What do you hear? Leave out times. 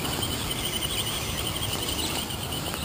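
Axial SCX10 radio-controlled crawler driving on grass: a faint whine from its brushed electric motor and gears, shifting pitch as it moves, over a low steady background hum.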